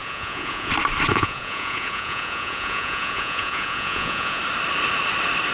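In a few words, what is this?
surf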